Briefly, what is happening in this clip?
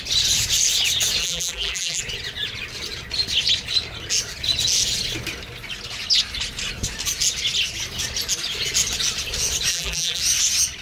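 A flock of budgerigars chattering, with many short overlapping chirps and warbles and no break. Now and then wings flutter as birds fly in and out while feeding on greens.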